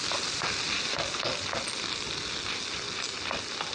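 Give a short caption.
Potatoes and onions frying in oil in a pan: a steady sizzle with a few sharp clicks scattered through it.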